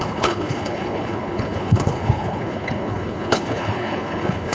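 Badminton rally: sharp clicks of rackets striking the shuttlecock, the clearest about half a second in and again about three and a half seconds in, with a low thud near two seconds, over a faint steady arena hum.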